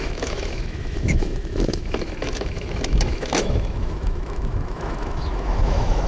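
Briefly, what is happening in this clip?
Wind and road rumble on a camera riding on a bicycle.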